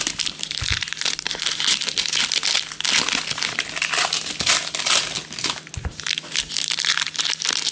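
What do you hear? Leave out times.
Trading-card pack wrappers from 2020 Topps Gypsy Queen baseball being torn open and crinkled.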